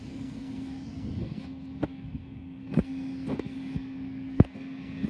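Amtrak passenger cars rolling past on the track: a steady hum over the running rumble, with sharp knocks four times, the loudest about three-quarters of the way through, as the wheels pass over rail joints.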